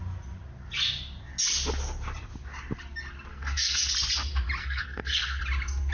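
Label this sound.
parrot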